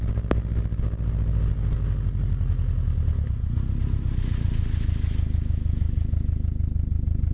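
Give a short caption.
Exhaust of a Subaru WRX STI's turbocharged flat-four through an ETS non-resonated quiet muffler, idling steadily.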